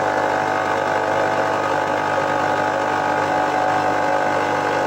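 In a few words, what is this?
compressor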